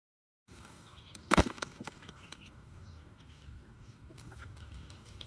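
Silent for just under a second, then outdoor background sound. About a second in there is one sharp, loud knock, followed by scattered light knocks and rustles, a few more just before the end.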